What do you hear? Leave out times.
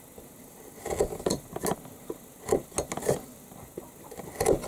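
Hand carving chisel cutting into Amur cork tree wood: irregular sharp clicks and short scraping cuts, often several in quick succession, as wood is pared away.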